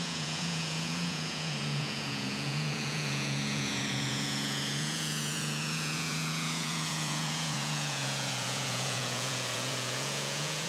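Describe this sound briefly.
John Deere 4430 Super Farm pulling tractor's turbocharged diesel running flat out under the load of the sled. The engine note and a high turbo whistle fall slowly as the weight bogs it down.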